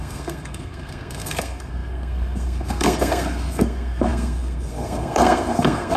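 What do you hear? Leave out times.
Plastic parts of a ride-on toy truck clicking and knocking irregularly as they are handled and fitted during assembly.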